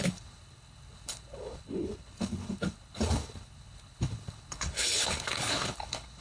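Cardboard shipping box being lifted and set aside: scattered rustles and scrapes, a dull thump about halfway, and a denser flurry of rustling near the end, with quiet gaps between.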